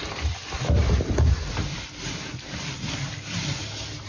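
Hand pressing and smoothing damp, loose soil substrate on the floor of a glass tank: soft rustling and squishing, with a couple of dull thumps about a second in.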